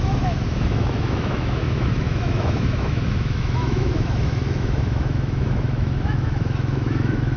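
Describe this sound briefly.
Motorbike engine running steadily while riding along a city street, with a continuous rush of wind and road noise over the microphone.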